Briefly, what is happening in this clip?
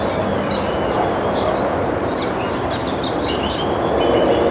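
Small aviary finches calling: many short, high chirps scattered throughout, with some fainter trills, over steady outdoor background noise.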